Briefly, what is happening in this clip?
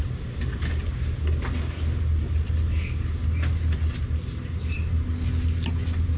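A steady low mechanical hum, with scattered small clicks and scrapes from a fillet knife working along a fish's rib bones.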